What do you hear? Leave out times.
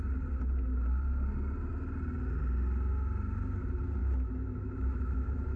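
Yamaha V Star 950's air-cooled V-twin engine running under steady throttle while riding, heard close up with a strong low rumble and road noise. The pitch and level stay fairly even throughout.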